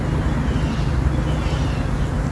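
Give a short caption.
Flies buzzing close by with a steady low hum, while a high, rapid chirping repeats in the background.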